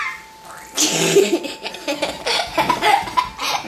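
Laughter in a run of short bursts, starting about a second in.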